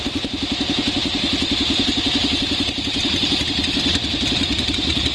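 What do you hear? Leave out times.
Motorcycle engine running under way, with wind and road noise over the bike-mounted camera.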